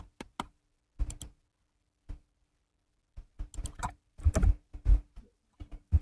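Computer mouse and keyboard clicks: a few scattered clicks, a short pause, then a busier run of clicks and key presses in the second half.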